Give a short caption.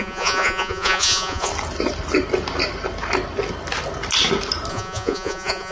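Close-up mouth sounds of a person eating pounded yam fufu and peanut butter soup by hand.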